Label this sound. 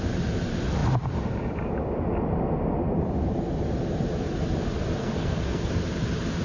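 rushing water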